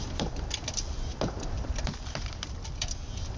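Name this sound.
tree jack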